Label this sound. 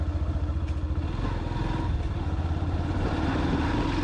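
motorcycle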